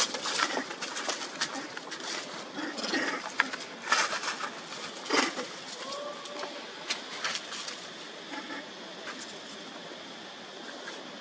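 Irregular rustling and scuffling in dry leaf litter as long-tailed macaques move and tussle, with short sharp strokes clustered in the first half; a bird calls in the background, with a short gliding call about six seconds in.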